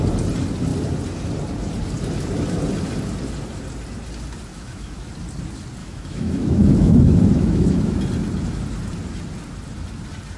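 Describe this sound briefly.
Thunderstorm: steady rain with rolling thunder.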